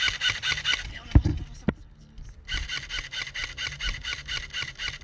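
Airsoft electric rifle firing rapid full-auto bursts, a fast even ticking, with a short break about two seconds in and one heavy thump about one and a half seconds in.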